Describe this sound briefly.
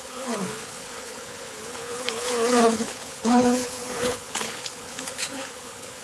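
A swarm of Africanized honey bees buzzing steadily around an opened hive.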